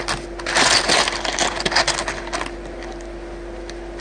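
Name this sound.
stones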